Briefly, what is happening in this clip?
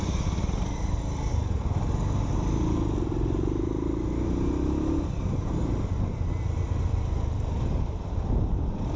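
Motorcycle engine running under way with wind noise on the handlebar microphone, steady throughout.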